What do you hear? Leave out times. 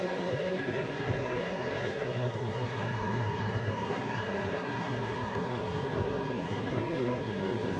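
A steady mechanical drone of a running machine, with a constant hum held at one pitch and a low rumble beneath it.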